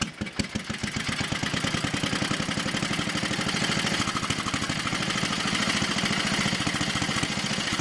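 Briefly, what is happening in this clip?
Energic 712 tractor's single-cylinder diesel engine starting.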